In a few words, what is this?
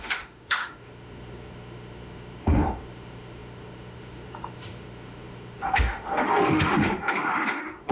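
closet door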